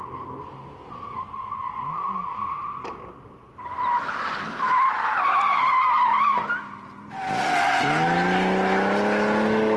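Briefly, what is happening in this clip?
Rally cars driven hard through track corners one after another. The engines rev high and drop back with gear changes, with tyres skidding as the cars slide.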